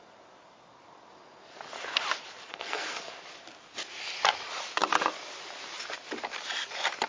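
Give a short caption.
Hands fitting a LiPo battery into the foam nose of a radio-controlled Twin Otter.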